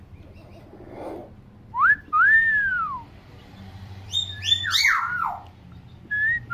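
Hill myna whistling: twice a two-note whistle, a short rising note followed by a longer one that rises and falls. Between them, about four seconds in, comes a burst of harsher falling notes.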